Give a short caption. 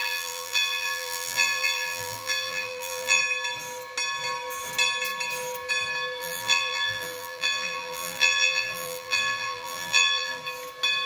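Steam locomotive, a 1925 Baldwin 2-8-0, hissing steam.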